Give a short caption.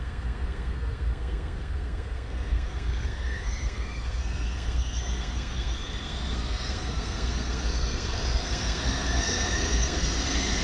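Airbus AS350 A-Star helicopter's turboshaft engine spooling up on the ground with the main rotor turning.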